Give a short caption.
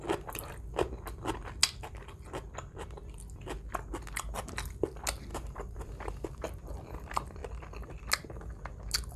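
Close-miked chewing and biting of roast chicken asado by hand, with many sharp, wet crackling clicks and crunchy bites.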